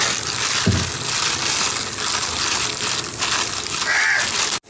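Plastic bags worn as gloves crinkling and squelching as spice paste is rubbed into a whole raw chicken, with a low thump about a second in. A brief loud call sounds near the end.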